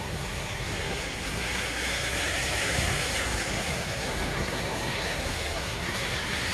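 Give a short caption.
Cars driving slowly through floodwater on a road, their tyres pushing up sprays of water with a steady rushing splash over engine hum and wind on the microphone.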